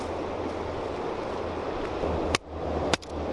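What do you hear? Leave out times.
Steady rush of a fast-flowing river with wind rumbling on the microphone, broken by several sharp knocks of a hatchet chopping branches.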